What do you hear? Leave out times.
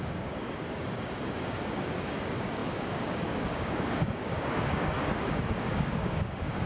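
Steady rushing roar of the Vøringsfossen waterfall, with wind gusting and buffeting the microphone.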